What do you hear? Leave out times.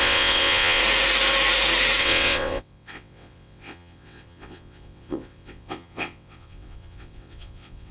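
CNC router spindle with a 1/8-inch compression bit cutting birch.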